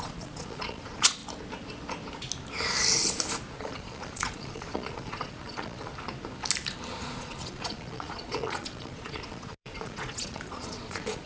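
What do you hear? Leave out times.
Close-up sounds of a person eating sauce-covered chicken satay, biting the meat off bamboo skewers and chewing with wet mouth clicks.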